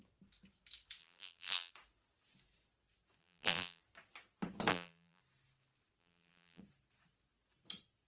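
Pneumatic upholstery staple gun firing staples through bonded polyester padding into a wooden chair frame: several sharp shots a second or more apart, with soft rustling of the padding between them.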